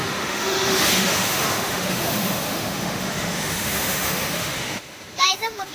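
Roadside highway traffic: passing vehicles make a steady rushing noise with a low hum, loudest about half a second in. It cuts off abruptly about four and a half seconds in, and a child's voice follows.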